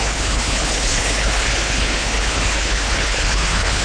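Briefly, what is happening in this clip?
Steady hiss of heavy rain and traffic on a wet city street, over a constant low rumble.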